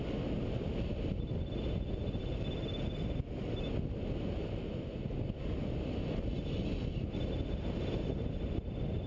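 Steady low rushing of wind buffeting the microphone of a camera mounted on a hang glider in flight.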